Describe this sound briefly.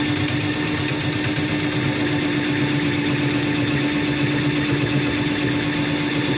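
Cordless drill motor, wired straight to a battery, running steadily with a held hum as it drives a greased threaded rod that tilts the incubator's egg trays.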